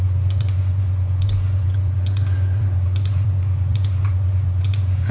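Computer mouse clicking about once a second, each click a quick double tick, over a steady low hum.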